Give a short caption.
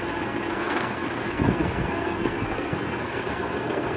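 Tractor engine running steadily in the background, with scattered metallic clicks and knocks.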